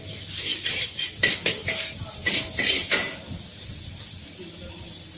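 Metal ladle scraping and clanking against a steel wok as noodles are stir-fried: a quick, irregular run of clanks and scrapes through the first three seconds or so, then quieter.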